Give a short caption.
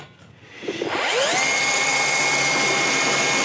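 Cordless drill running in three bursts, each spinning up to a steady whine.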